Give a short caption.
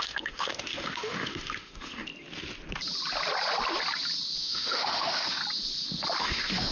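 Water splashing and sloshing as a bowfin is let go from the hands into a shallow creek.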